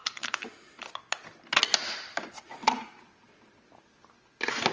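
Plastic clicks and knocks as the lid of a Keurig single-serve coffee maker is lifted open and the brewer is handled, with brief clattering about two seconds in and a short rustling burst near the end.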